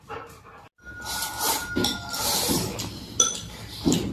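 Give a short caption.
Dishes and bowls clinking at the table, with a few scattered sharp clinks and knocks.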